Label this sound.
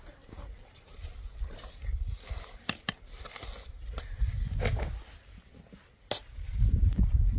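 wind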